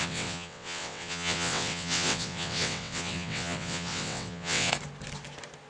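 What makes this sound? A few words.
plastic bag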